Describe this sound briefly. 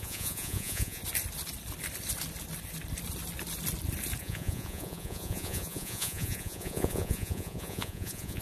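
Bicycle rolling over dry fallen leaves: the tyres crackle through the leaves with many scattered small clicks, over a steady low rumble.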